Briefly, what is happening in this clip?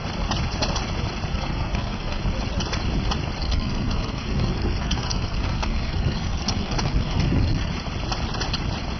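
Vintage vertical single-cylinder stationary engine with twin flywheels running steadily, a continuous knocking beat with sharp, irregular clicks over it.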